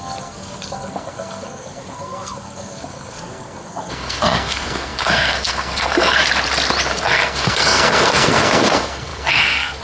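A chicken held by hand flapping its wings hard and squawking, in loud irregular bursts that begin about three and a half seconds in. Before that there are only faint background sounds.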